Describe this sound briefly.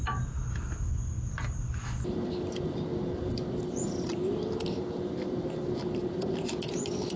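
Scattered light clicks and small metallic knocks as TEKTON 12-inch oil filter pliers grip and work a pickup's oil filter loose, over a steady high-pitched background tone.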